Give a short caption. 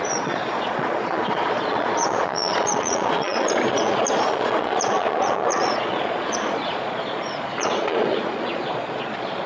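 Common kingfisher calling.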